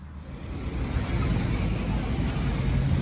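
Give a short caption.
Road traffic noise from a busy street.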